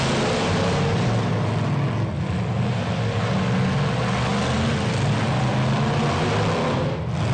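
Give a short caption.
Demolition derby pickup truck engines revving hard, several at once, their pitch rising and falling as the trucks push and ram, with brief let-offs of the throttle a few times.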